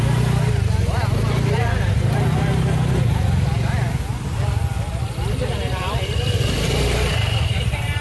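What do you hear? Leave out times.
Motor scooters riding slowly past one after another on a dirt path, their small engines swelling and fading as each goes by.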